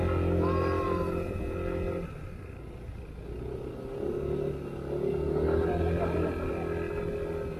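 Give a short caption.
Yamaha NMAX 155 scooter's single-cylinder engine running under way. It pulls at steady revs in three long stretches and eases off in between.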